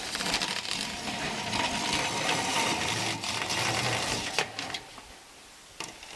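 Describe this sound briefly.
Flexible aluminium chimney duct being handled.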